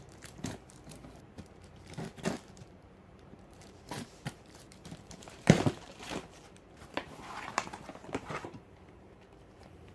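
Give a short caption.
Cardboard shipping box being opened: scissors slitting the packing tape, tape tearing, and the crinkle of paper packing and cardboard flaps being handled.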